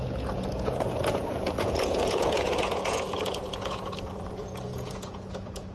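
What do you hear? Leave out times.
Garden-railway model train running past close by: a steady motor whir with rapid clicking of wheels over rail joints and pointwork.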